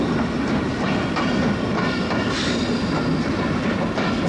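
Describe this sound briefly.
An electric train's wheels run over rail joints and points: irregular clacks over a steady rumble.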